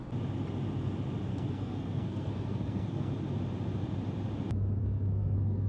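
Steady in-flight cabin drone of a propeller airliner, a low hum under engine and air noise. About five seconds in it switches to a louder, deeper drone, which stops abruptly near the end.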